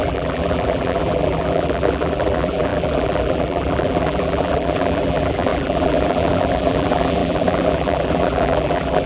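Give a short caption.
Steady heavy rain falling, an even hiss with a few sharper drop taps early on.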